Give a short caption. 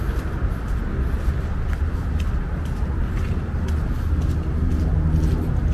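Outdoor city park ambience: a steady low rumble of distant traffic, with faint footsteps on the dirt path.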